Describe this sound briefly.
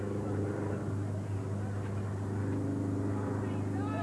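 Voices calling out across a soccer field.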